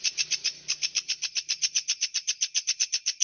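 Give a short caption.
Walang kecek, a singing grasshopper, trilling in a fast, even train of high, rasping pulses, the tight-paced "speed rapat" trill used as training audio for songbirds.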